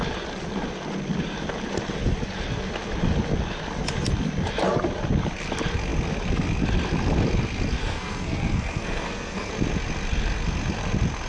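Wind buffeting the microphone of a moving bike over a steady low rumble, with a few sharp clicks about three and a half to four and a half seconds in.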